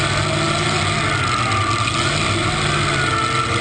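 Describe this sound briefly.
Pulling tractor's supercharged V8 engine with open zoomie exhaust pipes idling loudly and steadily.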